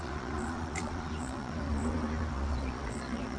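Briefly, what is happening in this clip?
A motor running steadily, a low humming tone that swells and fades in loudness.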